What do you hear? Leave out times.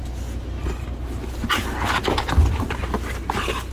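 Packaging being handled during an unboxing: a few sharp taps and clicks.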